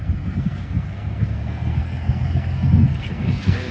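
Road traffic at a signalled intersection: a steady low engine rumble, with tyre hiss rising near the end as a vehicle approaches.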